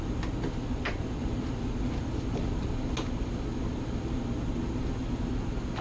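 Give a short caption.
Steady low hum of a running indoor HVAC air handler. A few sharp metallic clicks come from a hand screwdriver driving the screws back into its sheet-metal access panel.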